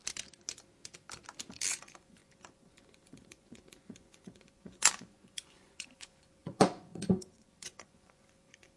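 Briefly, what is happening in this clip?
Socket ratchet clicking in quick runs as the two 8 mm bolts holding the motorcycle engine's cylinder are undone. Now and then there is a sharper metal clink or knock from the tool and the bolts.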